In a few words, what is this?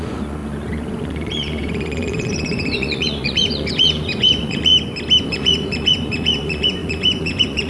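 bird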